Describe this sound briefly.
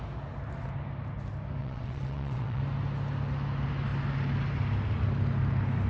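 A motor vehicle passing by.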